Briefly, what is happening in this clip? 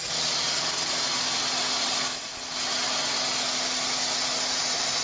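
Sawmill ring debarker running, its rotating ring of arms stripping bark from a log as it feeds through: steady machine noise with a low hum and a strong high hiss. The sound shifts abruptly several times.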